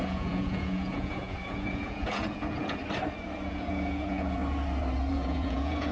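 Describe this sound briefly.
Wheeled excavator's diesel engine running steadily as the machine digs soil.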